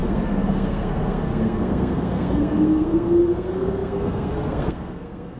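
Hankyu 5300-series electric train pulling out of the platform: wheels and body rumbling, with a motor whine that rises steadily in pitch as it picks up speed. The sound fades away near the end as the train leaves.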